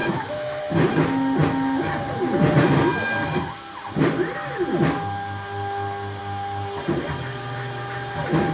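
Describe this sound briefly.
CNC router engraving lettering into a wooden board. The stepper motors whine in rising and falling glides as the head moves from stroke to stroke, over the steady high whine of the spinning spindle.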